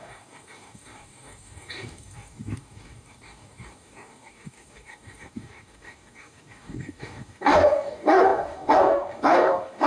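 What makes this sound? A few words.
dog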